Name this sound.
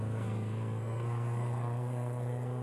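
rally car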